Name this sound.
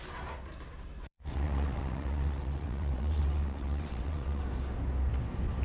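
construction machinery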